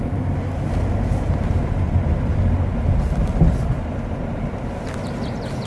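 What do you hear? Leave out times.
A car driving.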